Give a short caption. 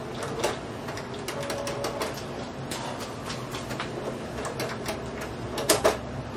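Canon Pixma iX6820 inkjet printer going through its first power-on initialisation: a steady mechanical hum under irregular clicks and ticks from the print mechanism.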